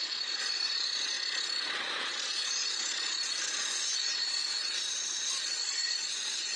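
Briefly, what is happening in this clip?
Steel blade being sharpened against a pedal-driven grinding wheel: a steady, hissing scrape of metal on the turning stone.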